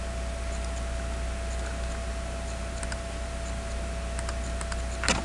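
A steady low background hum with a faint steady tone in it. A few faint small clicks are scattered through the second half, and one sharper click comes near the end.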